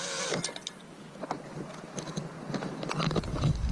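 FPV racing quadcopter's motors and propellers whining steadily, then cutting off about half a second in as the drone lands and is disarmed. A couple of sharp knocks follow, then scattered light clicks and a low rumble of handling noise.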